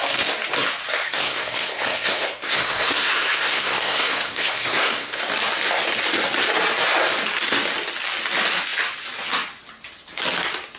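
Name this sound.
plastic wrap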